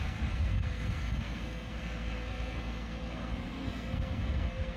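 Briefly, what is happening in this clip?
Caterpillar 312 hydraulic excavator's diesel engine running steadily while it digs and loads earth, heard from a distance.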